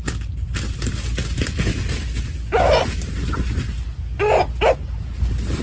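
Three short animal calls: one about two and a half seconds in and a quick pair a second and a half later, over a steady low rumble.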